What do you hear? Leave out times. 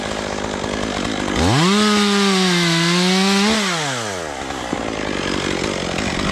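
Gas chainsaw revved to full throttle in about five bursts, dropping back between them, its pitch sagging and wavering during some bursts as it works through wood.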